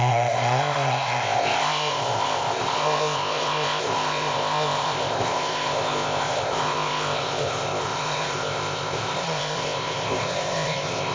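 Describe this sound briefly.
Stihl 070 two-stroke chainsaw running at high revs while cutting through timber, its pitch wavering up and down in a steady rhythm as the chain works in the wood.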